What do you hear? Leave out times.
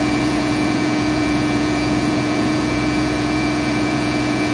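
Boat engine running steadily, heard from on board as a constant loud hum that stays unchanged throughout.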